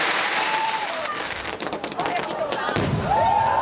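Fireworks going off overhead: repeated bangs and crackling pops, with a big burst at the start and another heavy bang about three seconds in. Excited voices call out over it.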